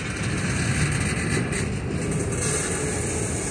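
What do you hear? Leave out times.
Freight train hopper cars rolling along the rails, a steady low rumble.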